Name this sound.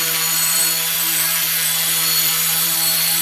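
propeller motor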